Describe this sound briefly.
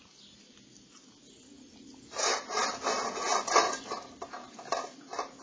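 Dog eating from a stainless steel bowl.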